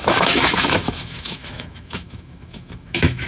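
Paper sticker sheets and stickers handled on a desk: soft rustling and light clicks, a quiet pause, then a couple of sharp clicks near the end.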